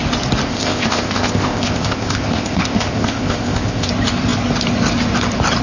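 Metal spoon scraping avocado flesh out of the skin, with faint irregular clicks and taps as it works the shell. A steady low hum runs underneath.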